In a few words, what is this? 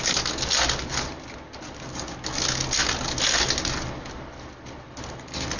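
card pack wrapper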